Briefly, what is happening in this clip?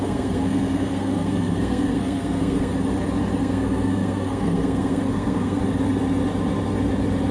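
ENCO vertical band saw running with no load: a steady motor and blade hum, with a few faint clicks.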